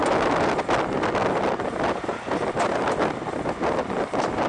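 Wind buffeting the microphone, fluttering unevenly over a steady rumble of vehicle traffic.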